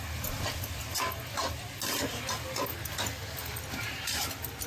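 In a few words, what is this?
stirring spatula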